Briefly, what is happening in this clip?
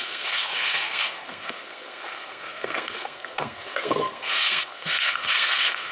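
Hands working a thin sheet of dough on a floured wooden board: scattered taps and knocks on the wood, with two longer stretches of rubbing and swishing as the dough is slid and folded over.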